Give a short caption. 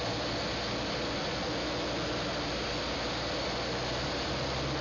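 Single-engine propeller airplane's piston engine and propeller heard loud from inside the cockpit, a steady drone with airflow hiss.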